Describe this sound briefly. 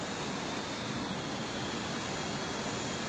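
Skip stranding machine running, with wire bobbins feeding aluminium wires into the strand: a loud, steady mechanical din.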